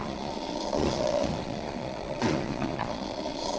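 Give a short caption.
High-speed compressed dry-ration bar press running. It makes a steady mechanical hum.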